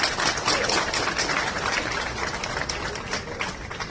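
A crowd applauding, loudest in the first second or two and thinning out toward the end.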